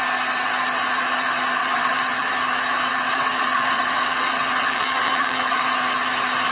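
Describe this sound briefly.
Electric heat gun running steadily, its fan blowing hot air with a steady motor hum under the rush of air, as it heats plastic arrow vanes to straighten them.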